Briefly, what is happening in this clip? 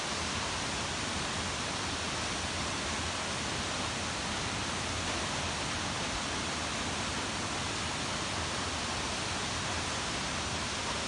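Steady rushing roar of a tall waterfall plunging into its pool, unchanging throughout.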